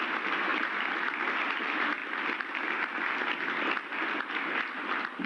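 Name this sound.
applause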